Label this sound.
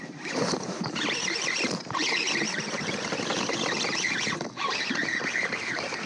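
fishing reel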